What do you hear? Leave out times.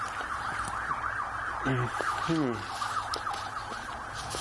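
Emergency vehicle siren in a fast warbling yelp, running steadily throughout.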